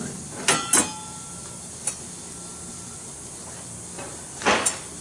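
A metal pizza peel clanking as it is picked up and handled. Two sharp clanks about a second in leave a brief metallic ring, a light tick follows, and a scraping clatter comes near the end, all over the steady hiss of the pizza oven's gas burner.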